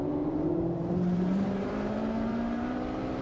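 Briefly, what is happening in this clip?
Mitsubishi Lancer Evolution X's turbocharged four-cylinder engine, tuned to about 800 wheel horsepower, pulling hard through the gears. Its pitch climbs and drops back at each shift, over a steady low drone.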